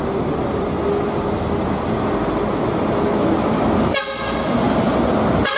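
Steady engine and road noise of a passing bus, then two horn blasts: a short one about four seconds in and a longer one near the end.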